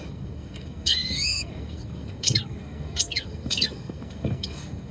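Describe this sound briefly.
Caged goldfinches calling.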